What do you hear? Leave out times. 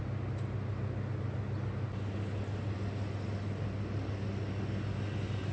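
A steady low hum, like a motor or appliance running.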